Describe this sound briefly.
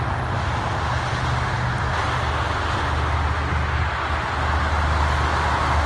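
Steady highway traffic.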